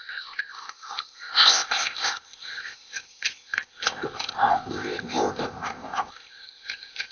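A person chewing and biting food close to the microphone, with many short wet clicking mouth sounds and a denser stretch of chewing about halfway through.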